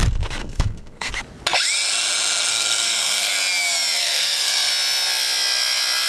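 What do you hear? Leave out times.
A few low handling knocks.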